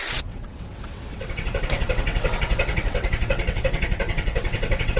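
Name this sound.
car engine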